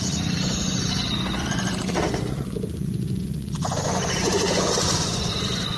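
Low, steady droning chorus of wild animals, with a few faint higher calls about two seconds in and again around four to five seconds.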